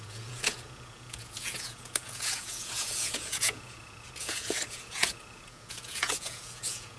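Old paper cards and envelopes handled by hand: irregular rustling, sliding and light flicks of paper against the pile, over a steady low hum.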